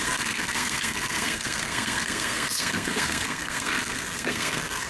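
Small battery-powered electric motor in a plastic construction-kit helicopter, whirring steadily through its gears and pulleys as the rotor spins, with a few faint clicks from the gearing.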